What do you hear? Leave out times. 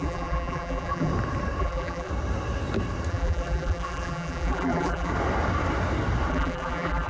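E231 series electric commuter train running along the line, heard from the front car: a steady low rumble with a steady whine and a few knocks of the wheels over the rails.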